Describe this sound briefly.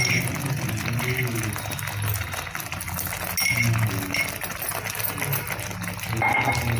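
Metal spatula stirring thick spinach gravy in a metal kadhai, scraping the pan, with a few sharper clinks of the spatula against the pan's side scattered through.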